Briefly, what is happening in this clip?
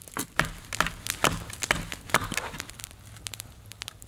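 Open wood fire of dry twigs and branches crackling and popping.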